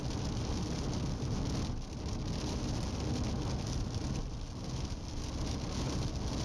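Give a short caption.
SEAT Leon 1M driving on the road: a steady rush of tyre and road noise with a low rumble underneath, wavering slightly in level.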